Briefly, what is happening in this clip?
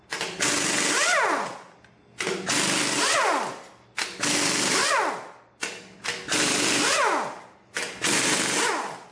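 Hand-held pneumatic impact wrench hammering bolts loose on a Cummins cylinder head.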